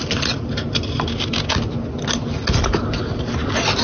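Trading cards being slid and flicked past one another by hand: quiet, scattered sharp clicks and soft rustles of glossy card stock.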